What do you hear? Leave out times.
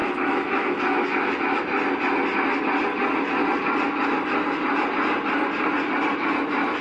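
Lionel O-gauge model trains running on the layout track: a steady rolling rumble of wheels and motors that keeps on without a break.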